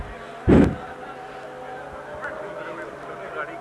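A single short, loud thump about a second in, over faint background voices.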